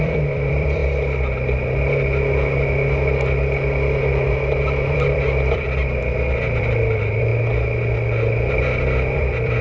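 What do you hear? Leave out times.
Polaris RZR side-by-side engine running under throttle, heard from the cab.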